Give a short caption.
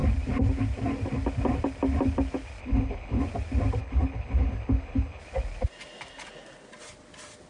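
A paintbrush working paint onto a flower pot in quick, scratchy strokes, with low rumbling knocks as the pot is held and turned on the table.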